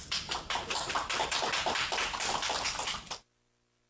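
Audience applauding: a run of quick, irregular claps that cuts off suddenly about three and a half seconds in.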